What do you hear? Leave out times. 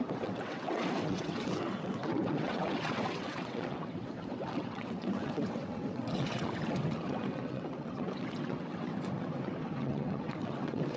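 Wind buffeting the microphone and choppy sea water slapping against a kayak and a boat's hull, with a few sharp knocks and bumps as fishing rods and gear are handed up and hauled aboard.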